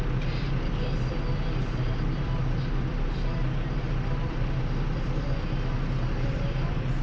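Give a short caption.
Tractor diesel engine running steadily, heard from inside the cab as a loud, constant low drone.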